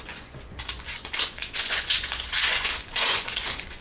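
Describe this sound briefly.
Plastic trading-card pack wrapper crinkling and crumpling in gloved hands in irregular bursts, along with the rustle of cards being handled.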